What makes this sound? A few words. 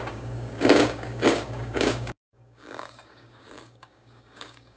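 cornstarch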